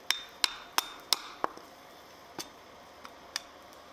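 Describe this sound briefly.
Wooden mallet striking hot steel on an anvil while a spoon is forged: many sharp blows in uneven runs with short pauses, over a steady low hiss.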